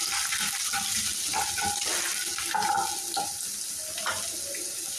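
Chopped ginger and mustard seeds sizzling in ghee and coconut oil in a nonstick kadai, with a wooden spatula stirring and knocking against the pan. The stirring stops after about three and a half seconds, and the sizzle grows fainter towards the end.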